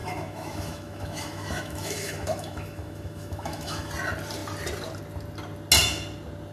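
Water poured from a glass into a pressure cooker of vegetable daliya and stirred with a steel spoon, with faint sloshing and scraping and one sharp clink of the spoon against the pot about five and a half seconds in.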